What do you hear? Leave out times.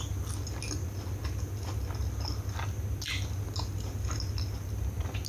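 Close-miked mouth sounds of someone chewing soft steamed momos: faint wet clicks and smacks.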